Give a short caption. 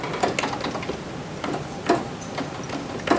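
Claw machine's gantry and claw motors whirring softly, with a few light clicks as the claw moves into position.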